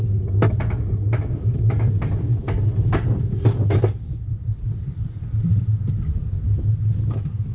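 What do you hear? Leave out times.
Alpine coaster sled running down its rails: a steady low rumble from the wheels.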